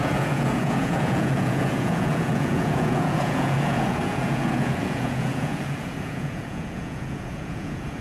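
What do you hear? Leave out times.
Czech 2-8-0 steam locomotive 434.2186 (ex-kkStB Class 170) moving off and rolling past, with steam hissing from its cylinders and its running gear and wheels working.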